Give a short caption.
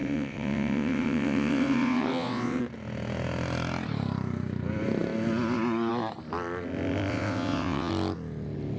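Classic motocross bikes racing on a dirt track. Their engines rev up and fall away again and again, with several bikes heard over one another.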